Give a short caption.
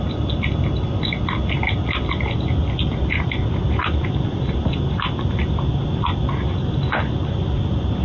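A kitten lapping milk from a bowl.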